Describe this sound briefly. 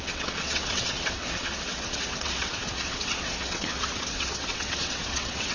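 Wild boar and piglets crunching and rooting for corn kernels: scattered small clicks and crackles over a steady hiss.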